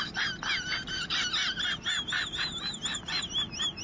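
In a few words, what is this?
animal call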